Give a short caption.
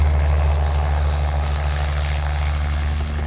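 A small single-seat, open-frame helicopter flying low overhead, its engine and rotor making a steady, deep throbbing.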